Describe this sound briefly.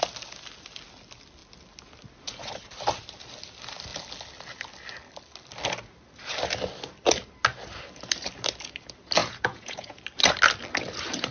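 Hands squeezing, pressing and kneading slime.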